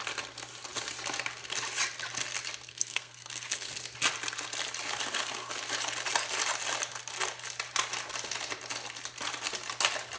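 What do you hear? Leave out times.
Plastic film wrapper of an Oreo cookie packet crinkling in gloved hands.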